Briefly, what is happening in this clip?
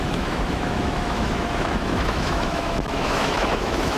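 Twin Yamaha 200 hp outboard motors running at speed through rough water, a faint engine whine that falls slowly in pitch as the boat goes by. Wind buffeting on the microphone and the hiss of wake and surf are as loud as the engines.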